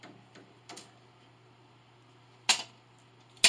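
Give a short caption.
Metal bar clamps being loosened and taken off a glued veneer repair: a few light clicks.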